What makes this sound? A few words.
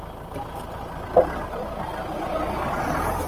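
jeep engine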